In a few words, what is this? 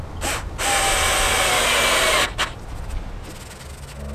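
power drill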